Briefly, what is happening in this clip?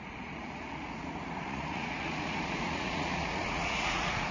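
Boeing 747 cargo jet's four engines on landing approach.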